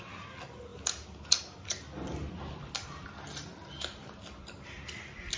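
Close-miked eating sounds: chewing with irregular sharp, wet mouth clicks while rice and chicken are eaten by hand.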